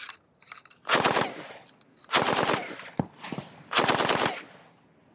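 An original Vietnam-pattern M60 machine gun in 7.62 NATO firing three short full-auto bursts from the hip, each about half a second long and a second or so apart.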